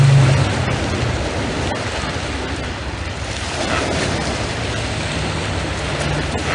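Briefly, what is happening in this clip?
Small waves washing onto a pebble shore, with wind on the microphone.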